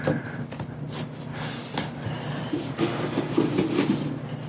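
A few light, scattered taps with paper rustling as a folded-paper origami hand is bounced on a hardcover book.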